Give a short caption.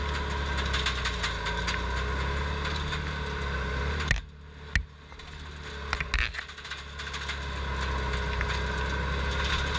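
Skid steer loader engine running steadily, heard from inside the caged cab.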